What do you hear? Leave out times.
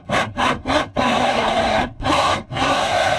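Cordless drill driving a 2-inch hole saw through a camper's wall panel.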